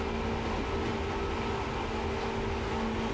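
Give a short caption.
Seibu 2000 series electric train's traction motors whining under running noise, several steady tones held together.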